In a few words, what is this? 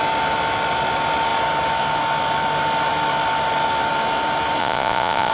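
blower fan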